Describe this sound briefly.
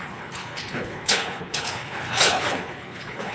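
Light-gauge 3-5/8-inch steel studs and track being handled and fitted overhead: irregular sharp metal knocks and clicks with sliding scrapes between them.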